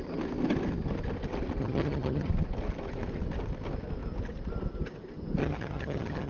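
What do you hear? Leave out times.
Electric mobility scooter rolling along a rough asphalt road: a steady rumble of small tyres, with scattered knocks and rattles, and wind buffeting the microphone.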